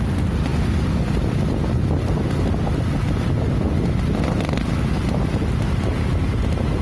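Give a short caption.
Steady wind buffeting the microphone over the running noise of traffic on the move, with no single event standing out.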